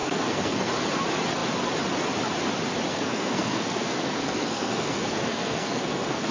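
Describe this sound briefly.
Loud, steady rushing of turbulent floodwater, an even unbroken roar of water.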